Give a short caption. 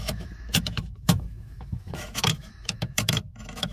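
Irregular metallic clicks, clinks and scrapes of hand tools and loose hardware being worked at a car's clutch pedal bracket under the dashboard.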